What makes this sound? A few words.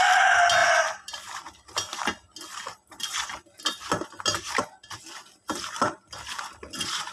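rooster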